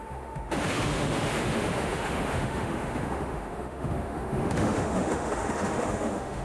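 Strong storm wind gusting over the microphone: a loud, rushing noise with a low rumble that starts suddenly about a second in, eases slightly around four seconds and surges again.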